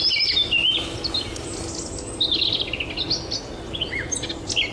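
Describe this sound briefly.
Songbirds chirping and singing, a dense run of quick high chirps and trills with several birds overlapping, pausing now and then.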